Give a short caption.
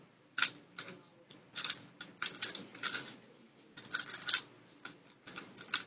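MF3RS Stickerless V1 3x3 speed cube being turned fast in a solve: rapid runs of plastic clicking layer turns with short pauses between them.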